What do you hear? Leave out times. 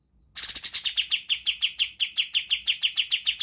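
A caged kapas tembak songbird sings its rapid, rough rattling trill (besetan), with long runs of fast repeated notes.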